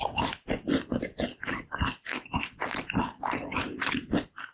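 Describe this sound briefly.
Close-miked chewing and biting of a Pig Bar ice cream bar, its pink crumb coating crunching in dense, irregular crackles.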